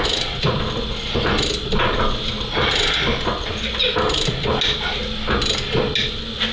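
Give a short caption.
Ratcheting tap handle clicking as a tap is worked by hand, stroke after stroke, cutting a thread in a steel part.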